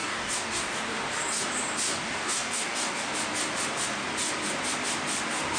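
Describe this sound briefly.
Airbrush spraying paint.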